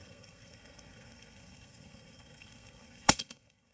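A single sharp rifle shot fired through a scope about three seconds in, standing out against a low steady hiss; the recording drops almost to silence right after it.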